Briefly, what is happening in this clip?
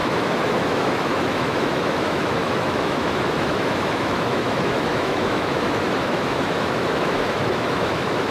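Waterfall water pouring and rushing steadily, a dense, unbroken sound of falling water.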